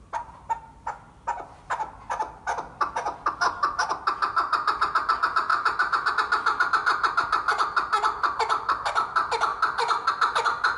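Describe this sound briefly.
Chukar partridge calling.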